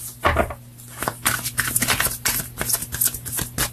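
A tarot deck being shuffled by hand: a string of quick, irregular soft clicks and slaps as the cards fall between the hands.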